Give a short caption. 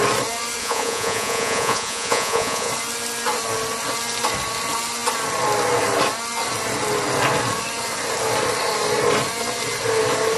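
Handheld immersion blender running in a pot of soup, pureeing cooked cauliflower: a steady motor whine that wavers in pitch as the blade meets the load.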